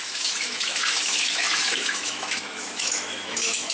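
Kitchen tap running into a sink while something is rinsed under the stream, the splashing rising and falling unevenly.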